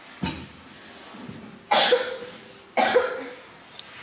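A man coughing twice into a handheld microphone, heard through the PA, the two coughs about a second apart. A softer thump comes about half a second in.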